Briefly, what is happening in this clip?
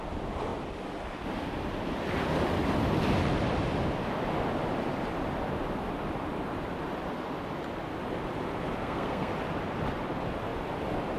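Sea surf breaking and washing over a rocky shore, with wind buffeting the microphone.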